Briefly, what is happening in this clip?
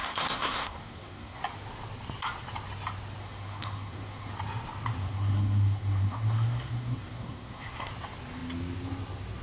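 White cotton-gloved hands handling a small plastic HO-scale model passenger car and its packaging.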